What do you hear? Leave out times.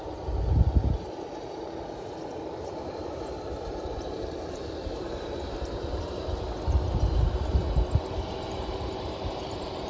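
Traxxas TRX6 six-wheel RC truck's electric motor and drivetrain whining as it drives, with bursts of low rumble now and then.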